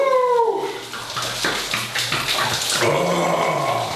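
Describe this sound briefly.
Cold water pouring and splashing from a 20-litre narrow-necked bottle emptied over a man's shoulders and back. He lets out three long, loud yells at the cold.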